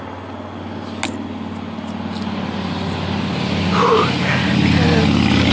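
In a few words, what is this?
motor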